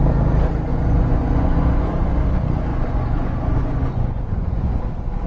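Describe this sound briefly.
Royal Enfield Classic 350's single-cylinder engine running steadily as the motorcycle rides through town traffic, picked up by a camera on the rider's helmet.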